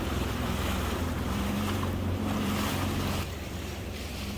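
Sea-Doo Fish Pro personal watercraft idling with a steady low hum, under wind buffeting the microphone and waves washing around the hull. The level drops a little about three and a half seconds in.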